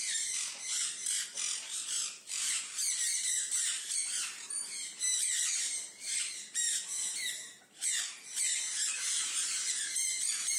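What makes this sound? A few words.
parrot flock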